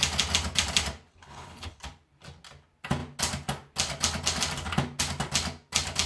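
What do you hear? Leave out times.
Triumph Tippa portable manual typewriter. First come softer, scattered clicks as paper is fed in.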